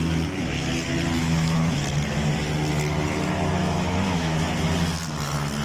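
Motorcycle engines running at high revs, their pitch rising and falling, with a falling note about four to five seconds in.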